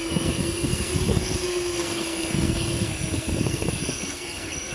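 Electric fishing reel's motor whining steadily as it winds up line from deep water, stopping about three and a half seconds in. Wind rumbles on the microphone throughout.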